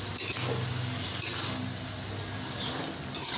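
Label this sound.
spatula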